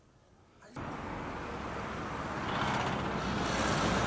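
Road traffic noise that cuts in suddenly about a second in after near silence, then swells as a car drives past close by.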